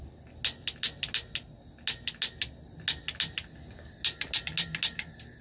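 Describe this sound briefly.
Butane torch igniter clicked over and over, about twenty sharp clicks in uneven clusters, as the torch, nearly out of butane, fails to stay lit.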